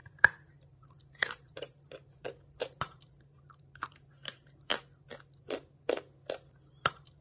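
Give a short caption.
A person chewing a big piece of chalk dipped in paste, close to the mouth.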